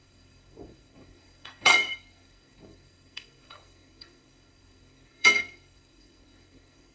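A metal spoon clinks sharply twice against a ceramic plate, about two seconds in and again about five and a half seconds in, each strike ringing briefly. A few light taps fall between them.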